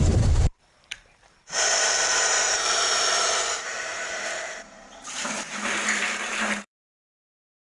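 Rushing water starts about one and a half seconds in, after a brief click, and runs steadily until it cuts off suddenly near the end. Before it comes a short, loud, low rumble.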